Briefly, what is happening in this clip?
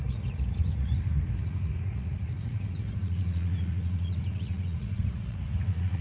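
Outdoor rural ambience: a steady low hum.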